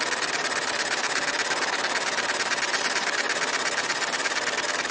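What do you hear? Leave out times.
Fiber laser marking machine engraving an MDF bowl: a steady mechanical buzz with a fast, even flutter.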